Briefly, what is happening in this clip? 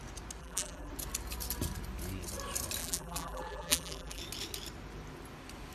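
Small metal parts clicking and clinking as a stage light's aluminium hook clamp, its bolt and a quick-lock omega bracket with quarter-turn fasteners are handled and fitted together.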